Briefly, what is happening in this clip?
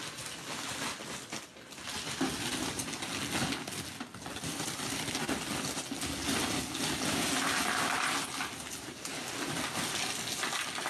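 Ice cubes clattering and knocking into a large plastic container of chunky fruit water, splashing into the liquid.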